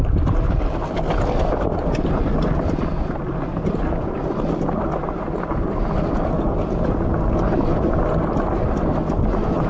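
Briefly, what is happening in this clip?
Wind buffeting a handlebar-mounted microphone on a moving e-bike, with the bike knocking and rattling over a rough, stony dirt trail.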